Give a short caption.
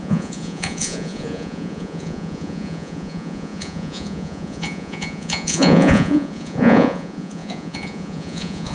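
Small metal engine parts clinking and tapping as the cam chain and cylinder are handled on the cylinder studs.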